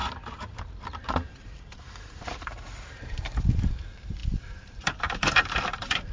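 Light clicks of hand work on small screws under a car, then a run of rattling and crinkling as a thin aluminum exhaust heat baffle is pulled at and worked loose; a dull bump about three and a half seconds in.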